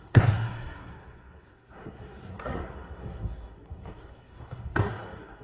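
Unpacking a cardboard bicycle shipping box: parts knocked down onto a tiled floor and cardboard packaging handled. Sharp knocks about half a second in and again about five seconds in, with a softer one between, each fading into rustling.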